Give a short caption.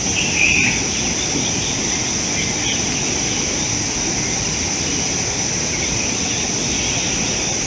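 Steady high-pitched insect chorus outdoors, with a few short bird chirps.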